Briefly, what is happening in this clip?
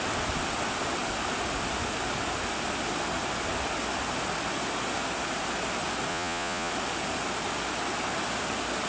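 Steady rush of a river flowing over rocks.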